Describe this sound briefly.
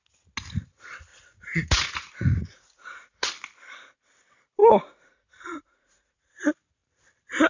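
Breathless, wheezing gasps and short pitched cries in irregular bursts.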